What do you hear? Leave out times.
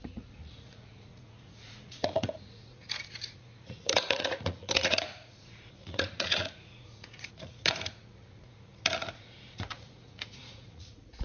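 Ice cubes knocking and clinking as they are worked out of a plastic ice tray, over a steady freezer hum, ending in a heavy thump.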